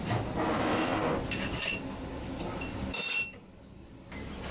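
Hand tools working on an engine's cylinder head: a few sharp metallic clinks with a ringing tone, among scraping and rattling, and the sound briefly drops away just past the middle.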